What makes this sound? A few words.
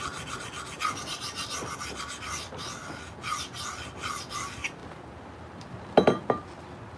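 knife sharpening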